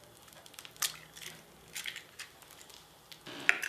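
An egg being cracked and its shell pulled apart by hand over a glass bowl of sourdough starter: faint crunching with a few light clicks, and a sharper click near the end.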